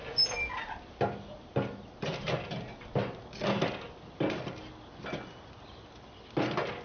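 Split firewood being loaded into the steel firebox of an Old Country Angus offset smoker: about a dozen hollow wooden knocks and clunks against the steel, some with a short metallic ring.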